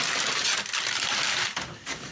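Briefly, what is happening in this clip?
Rummaging through a chest freezer: plastic bags of frozen chickens crinkling and rustling against each other and the wire basket, on and off with short pauses.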